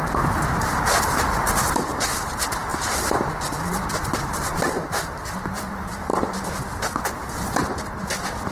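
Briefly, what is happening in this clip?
Tennis ball and racket strikes in a rally on a clay court.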